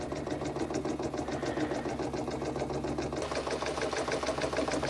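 Cyldon 13-2 toy steam engine with a semi-rotative valve, running steadily on live steam raised by a gas burner. It makes a rapid, even mechanical beat.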